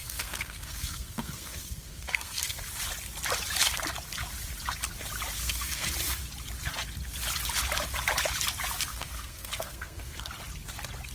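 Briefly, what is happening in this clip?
Hands and feet working through wet grass and shallow muddy water: faint rustling, small sloshes and crackles, over a steady low rumble.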